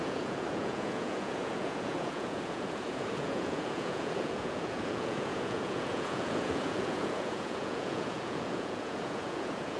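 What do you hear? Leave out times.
Small Black Sea waves washing up and draining back over a flat sandy beach: a steady surf hiss that swells and eases gently.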